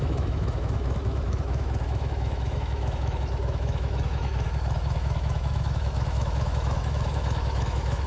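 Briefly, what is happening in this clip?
1989 Harley-Davidson Softail Heritage Classic's 1340cc Evolution V-twin engine idling steadily.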